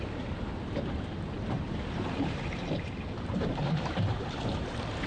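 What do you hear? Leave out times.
Wind buffeting the microphone over the wash of choppy sea around a small boat, with irregular low thumps of gusts and water slapping the hull.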